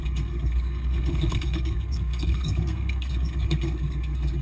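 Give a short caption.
Volvo BM 430 tractor's diesel engine running steadily under load while pulling a plough, heard from inside the cab.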